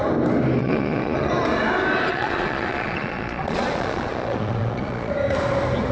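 Badminton rally: a few sharp racket hits on a shuttlecock, about two seconds apart, the loudest just past halfway, over indistinct voices.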